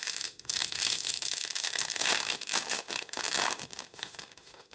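Foil wrapper of a Magic: The Gathering booster pack crinkling and tearing as it is ripped open by hand, dense crackling that thins out near the end.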